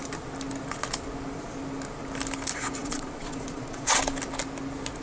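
Foil Pokémon booster-pack wrapper being torn open by hand: scattered small crinkles and clicks, with one louder tear about four seconds in.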